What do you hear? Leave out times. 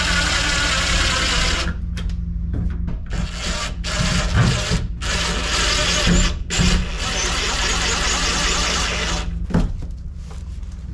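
A hand pop-rivet tool snapping rivets into an aluminium shower frame, sharp single clicks.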